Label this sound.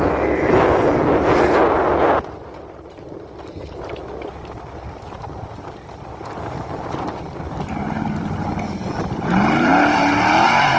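buggy engine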